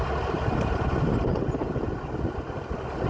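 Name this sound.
truck engine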